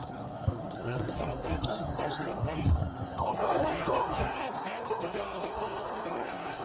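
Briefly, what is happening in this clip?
Basketball game sound on a hardwood court in a sparsely filled arena: a ball dribbling, sneakers squeaking, and players and benches calling out.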